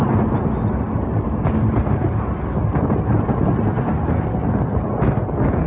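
Distant fireworks barrage: many aerial shell bursts booming together into a continuous rumble, with a few sharper cracks standing out. The rumble drops away suddenly near the end.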